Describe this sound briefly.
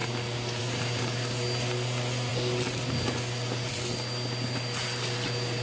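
Bissell vacuum cleaner running steadily with its crevice tool sucking up gritty dirt, lint fluff and paper confetti from a cardboard box, with irregular crackling clicks as bits of debris are pulled up the nozzle over a constant motor hum and high whine.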